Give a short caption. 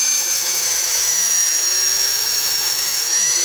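Electric angle grinder with a thin cutting disc running and cutting through a 3 mm steel plate. Its high whine dips and recovers several times as the disc bites.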